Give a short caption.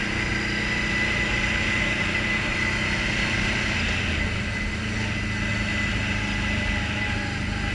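ATV engine running steadily while the quad is ridden along a dirt trail.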